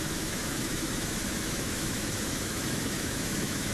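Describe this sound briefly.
Steady machine noise.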